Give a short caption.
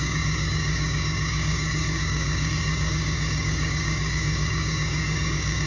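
LML Duramax 6.6-litre turbo-diesel V8 with its emissions equipment deleted, idling steadily about a minute and a half after a cold start at 34 below.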